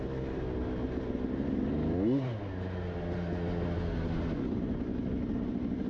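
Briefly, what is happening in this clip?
Motorcycle engine running steadily under way.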